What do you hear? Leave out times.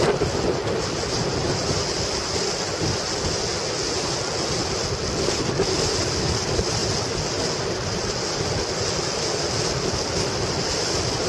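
Wind buffeting the microphone in a fluctuating low rumble over the steady wash of surf breaking on the beach.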